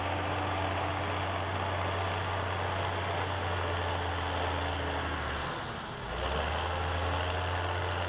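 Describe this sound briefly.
John Deere tractor's diesel engine running steadily under load while pulling a disc harrow through dry soil, a constant low drone.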